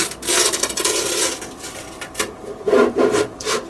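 A large 3D-printed plastic lamp shade scraping and rubbing against a 3D printer's build plate as it is worked loose. The scraping comes in several bursts, the longest in the first second and a half.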